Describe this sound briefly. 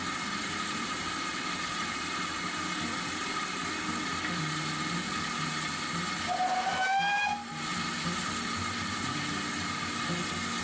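GWR Manor-class 4-6-0 steam locomotive 7820 standing with a steady hiss of steam.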